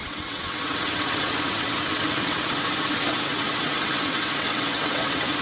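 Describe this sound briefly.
Band sawmill running steadily, its blade sawing through a teak log into boards.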